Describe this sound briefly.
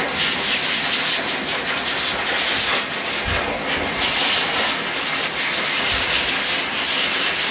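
Dog grooming blow dryer blowing a steady rush of air, rising and falling a little in loudness, with a faint motor hum beneath.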